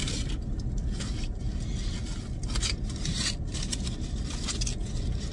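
Foil-and-paper sandwich wrapper crinkling in irregular short crackles as it is handled, over a steady low hum.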